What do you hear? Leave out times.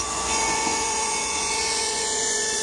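Handheld rotary engraving tool running with a steady whine while its fine bit scratches lines into polished black granite.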